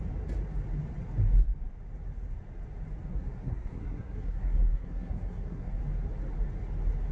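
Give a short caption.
A car driving on city roads: steady low rumble of engine and tyres, with a few brief knocks.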